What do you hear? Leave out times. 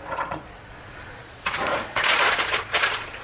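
A plastic zipper freezer bag of frozen chopped bell peppers being picked up and handled, crinkling.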